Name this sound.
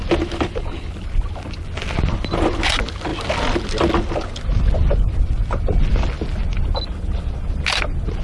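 boat cooler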